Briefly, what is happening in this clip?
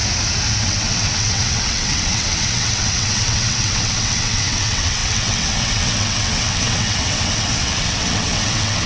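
Gleaner combine running steadily while its unloading auger pours soybeans into a grain wagon: a constant low engine hum under a loud, even rush of machinery and streaming grain.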